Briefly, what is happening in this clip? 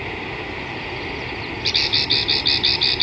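Outdoor bush ambience: a steady background noise with a thin, steady high tone and scattered faint bird chirps.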